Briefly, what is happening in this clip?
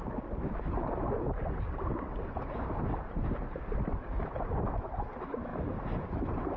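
Strong wind blowing across the microphone as a deep, uneven rumble, with water splashing and slapping around an Intex Challenger K1 inflatable kayak heading into the wind.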